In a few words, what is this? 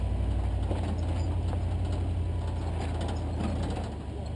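truck engine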